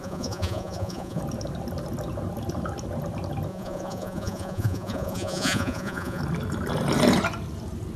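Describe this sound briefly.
Glass water bubbler gurgling steadily as air is drawn through its water and percolator during one long, slow draw.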